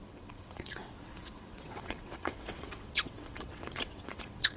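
Close-miked mouth sounds of a person chewing soft pelmeni in a creamy sauce: scattered wet smacks and clicks at irregular intervals.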